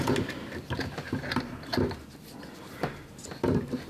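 Scattered small clicks, taps and rustles of a stick battery and its wires being handled and pushed into place against an airsoft rifle's plastic body, with sharper knocks near the start, about 2 s in and about 3.3 s in.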